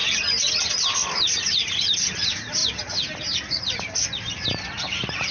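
Country-chicken chicks peeping: a steady stream of quick, high chirps, each falling in pitch, several a second.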